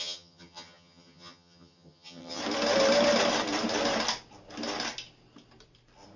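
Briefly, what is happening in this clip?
Singer 457 Stylist zigzag sewing machine running as it stitches through layered thick fabric.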